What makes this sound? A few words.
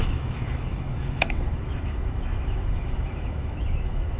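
birds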